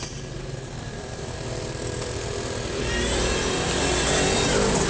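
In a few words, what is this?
vehicle engine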